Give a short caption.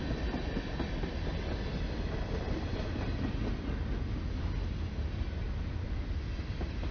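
Manifest freight train passing close by at a steady speed: a continuous rumble of the rolling cars, with the steel wheels clacking rapidly over the rail joints.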